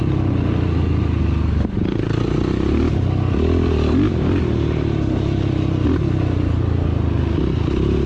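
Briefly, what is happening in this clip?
Dirt bike engine being ridden hard in an off-road race, its revs rising and falling constantly, with occasional knocks and clatter.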